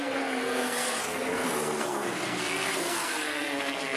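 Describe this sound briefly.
1000cc four-stroke superbike racing motorcycles passing one after another at racing speed. Their engines rev up and drop away over and over, the pitch rising and falling as bikes come and go, several at once at times.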